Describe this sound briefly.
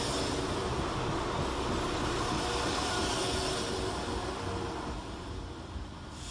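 Class 172 Turbostar diesel multiple unit arriving and running past along the platform: diesel engine and wheels on the rails.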